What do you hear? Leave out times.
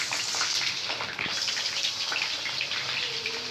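Hot oil deep-frying battered potato-and-chicken rolls in a kadai, sizzling steadily with dense crackling and popping as the bubbles burst.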